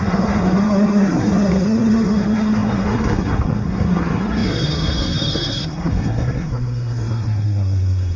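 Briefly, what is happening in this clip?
BMW motorcycle engine running under way, its revs rising and falling with the road, over steady wind rush on the microphone.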